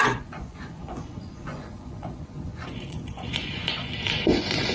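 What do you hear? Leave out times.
Teppaz Oscar record player being cued by hand.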